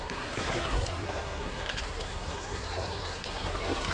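Shallow river water flowing and trickling steadily, with a brief louder moment about a second in.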